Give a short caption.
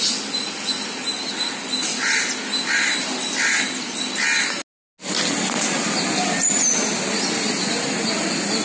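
Bird calls over outdoor ambience.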